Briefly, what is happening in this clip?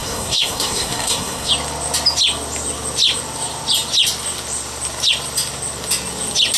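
House sparrows chirping.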